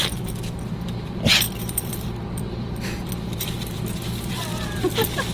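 Metal clinking and jingling from two dogs' collars and tie-out leads as they play: a few single clinks, then steadier jingling near the end. A steady low hum runs underneath.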